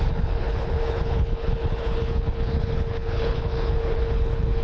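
Boeing 737 MAX's CFM LEAP-1B jet engines running near idle as the airliner taxis, a steady whine over a dense low rumble, with wind buffeting the microphone.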